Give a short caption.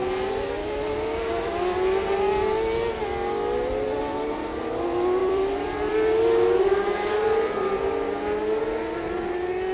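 600cc supersport racing motorcycles at high revs.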